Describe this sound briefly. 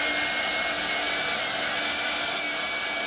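Air-cooled spindle of a 4-axis CNC router running at speed as its bit carves a wooden log: a steady high-pitched whine with hiss.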